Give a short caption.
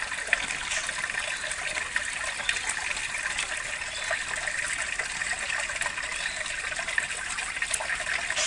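Steady trickling and rushing of a shallow forest stream.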